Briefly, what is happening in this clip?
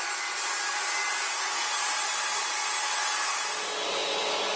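Small table saw running steadily.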